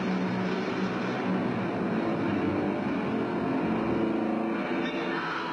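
A band playing heavy metal live and loud, with distorted electric guitar. The camcorder recording turns it into a dense, unbroken wash of noise with little detail.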